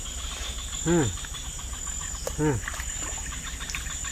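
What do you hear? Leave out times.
Steady, high-pitched insect chirring.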